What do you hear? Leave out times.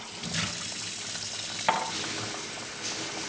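Dishes and utensils clattering.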